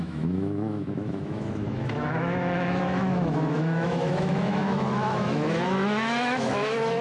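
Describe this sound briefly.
Autocross race cars' engines running flat out on a dirt track, their note climbing and dropping again and again with throttle and gear changes, over a rough hiss of tyres on loose dirt.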